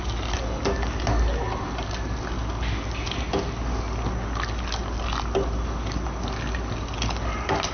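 Wooden spoon stirring soup in a stainless steel pot, the liquid sloshing, with scattered light clicks and knocks of the spoon against the pot.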